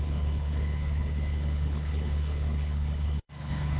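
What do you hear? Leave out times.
Fire apparatus diesel engine running steadily, driving the pump that feeds the aerial ladder's water streams.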